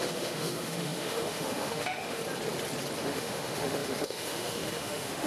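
Food sizzling as it is stir-fried in a hot pan, with a couple of sharp clicks of a utensil striking the pan.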